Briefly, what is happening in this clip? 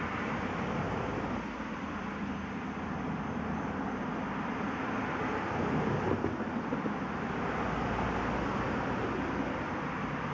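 Distant road traffic: a steady rushing noise that swells slightly.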